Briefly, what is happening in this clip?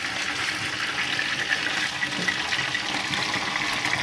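Batter-coated chicken pieces deep-frying in hot oil: a steady sizzle with fine crackling.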